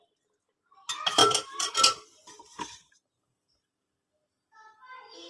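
A quick cluster of clinks and knocks from utensils against a metal cooking pot, with one more knock a second later, as cooking oil is poured in and the meat is moved with a spoon. A faint voice sounds in the background near the end.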